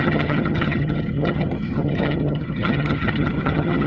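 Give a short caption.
Mountain bike rattling and knocking over a rough, rocky trail descent, with wind buffeting the microphone of a bike-mounted action camera. The noise is steady and dense with many small knocks throughout.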